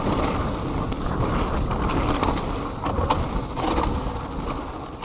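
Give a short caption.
Mountain bike descending a dirt forest trail: tyres rolling and crunching over the dirt, with the bike rattling and clicking irregularly over bumps.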